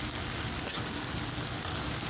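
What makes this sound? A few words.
frying noodles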